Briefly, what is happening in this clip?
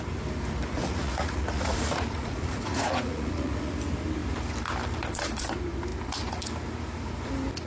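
Action figure packaging being handled: a cardboard box flap and a clear plastic blister tray, giving scattered crinkles, clicks and rustles over a steady low hum.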